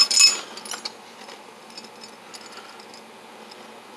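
Metal parts of a PDQ GP Series lever lockset clinking and clicking as they are handled: a quick cluster of clicks ending in a short ringing clink in the first half second, then a few faint ticks.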